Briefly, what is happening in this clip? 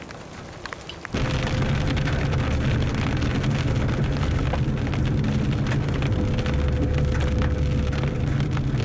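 Rain with scattered drops ticking.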